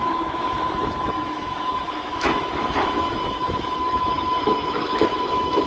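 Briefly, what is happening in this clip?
Island Line Class 484 third-rail electric train running slowly in along the pier, its steady whine growing louder as it approaches.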